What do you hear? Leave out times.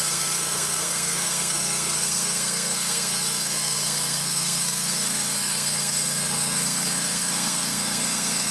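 Wood-Mizer LT15 Go band sawmill running, its band blade cutting through a hemlock log.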